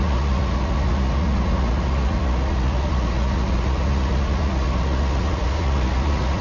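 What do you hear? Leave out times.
Cessna 162 Skycatcher's four-cylinder Continental O-200 engine and propeller running steadily in flight, heard inside the cockpit.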